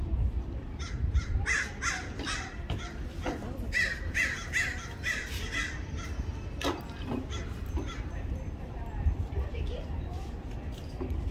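Harsh, evenly repeated animal calls in two runs: a short series about a second in, then a longer series of about six calls from about three and a half seconds in. Under them runs a steady low rumble.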